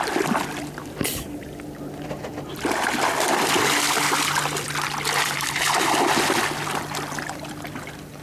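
A small dog wading through shallow lake water, its legs splashing and sloshing unevenly; the splashing is loudest in the middle and fades as the water gets deeper near the end.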